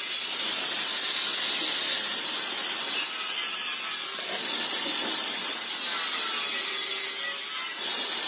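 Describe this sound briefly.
A machine running steadily with a thin high whine that steps in pitch several times.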